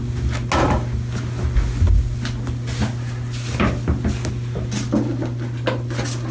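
A person moving about a small bathroom, sitting down and handling a book: a sharp knock about half a second in, then scattered softer bumps and clicks, over a steady low hum.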